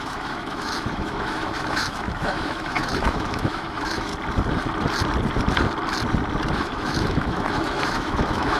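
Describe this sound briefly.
Mountain bike riding along a leaf-covered dirt singletrack: a steady rush of wind over the camera's microphone and tyre roll.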